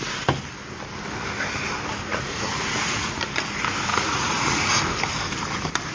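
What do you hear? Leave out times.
Ice hockey skates scraping and carving on the ice, swelling as players skate hard near the net. Sharp clacks of sticks and puck come through now and then.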